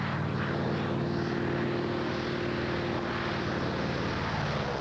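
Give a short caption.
Propeller biplane's piston engine droning overhead, its pitch sliding down and back up several times as it passes and circles.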